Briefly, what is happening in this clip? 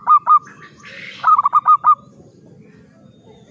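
Zebra dove (perkutut) giving rapid staccato calls: four quick runs of short, evenly repeated notes.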